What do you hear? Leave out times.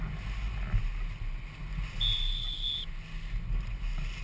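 Wind buffeting the microphone over water splashing around a small boat's hull, with scattered knocks.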